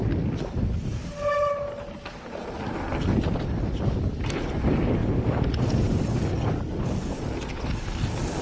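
Commencal mountain bike riding fast down a rocky gravel trail: steady wind buffeting on the microphone, with tyre rumble and rattling of the bike over stones. About a second in there is a brief steady high squeal.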